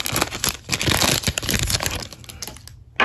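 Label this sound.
card pack wrapper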